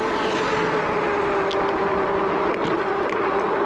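Fat-tyre e-bike ridden fast on asphalt: steady wind and tyre noise with a whine that sinks slowly in pitch. It cuts off just before the end.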